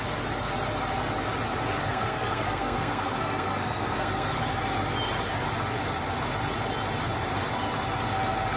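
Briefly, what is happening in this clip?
Steady machine hum with a faint whine from running drink or refrigeration machinery.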